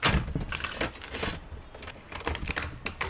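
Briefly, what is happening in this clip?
Hard, knobbly shell of a steamed slipper lobster cracking and crackling as hands pry it apart.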